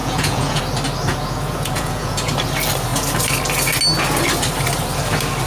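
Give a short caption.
Light metallic clicks and clinks of a screwdriver and a small brake spring against the drum-brake shoes, adjuster and backing plate: a few scattered taps, one ringing briefly.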